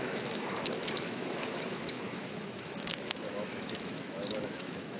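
Large charcoal fire burning in an open grill trough: a steady rush of flame with many small scattered crackles and pops.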